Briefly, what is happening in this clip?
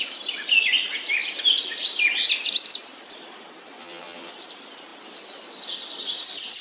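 Birds chirping and singing.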